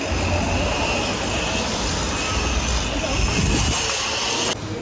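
Wind buffeting a phone microphone: a heavy, fluctuating low rumble over a steady hiss, which drops away abruptly near the end.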